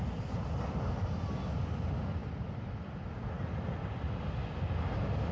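Surf breaking on a sandy beach, a steady wash of noise, with wind rumbling low and unevenly on the microphone.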